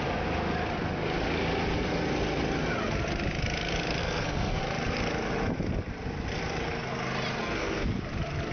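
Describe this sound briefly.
Small petrol go-kart engines running on the track, their note rising and falling as the karts speed up and slow through the corners.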